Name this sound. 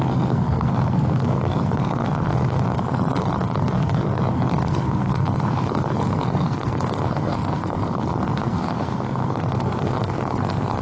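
rain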